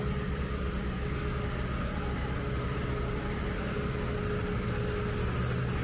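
Road traffic on a busy city street: vehicle engines and tyres in a steady low rumble with a faint steady hum over it, growing louder near the end as a car comes close.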